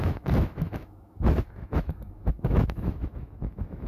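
Irregular close knocks and thumps of hands working on the desk right by the microphone, loud, with several sharp knocks about a second apart.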